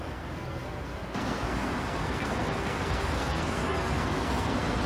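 Steady low hum inside an elevator car, then, a little over a second in, a louder steady rumble of traffic and ambient noise in an underground parking garage.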